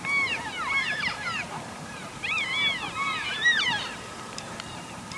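Elk herd of cows and calves calling: many short, overlapping chirps and mews, each rising and falling in pitch, thinning out over the last second or so.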